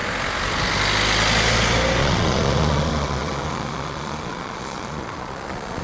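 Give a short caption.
Cars driving over a road level crossing, their engine and tyre noise swelling and fading as each goes by.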